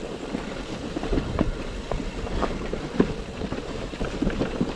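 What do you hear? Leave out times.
Electric mountain bike riding over a rough trail: a low rumble of wind and tyres on stones, a faint steady hum, and frequent clatters and knocks from the bike jolting over the ground.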